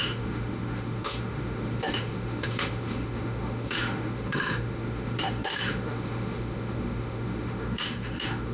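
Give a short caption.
Metal tongs clinking against a frying pan and a glass baking dish as browned meatballs are picked up and set down.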